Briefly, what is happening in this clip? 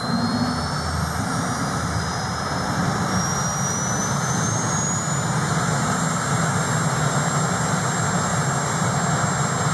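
Sikorsky S-61N helicopter's twin turboshaft engines spooling up: a whine that rises in pitch and grows steadily louder.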